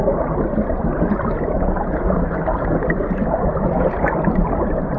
Meramec River, Valley Park, Missouri, USA - Meramec River Valley Park
Hydrophone recording of Meramec River at Valley Park
Missouri, United States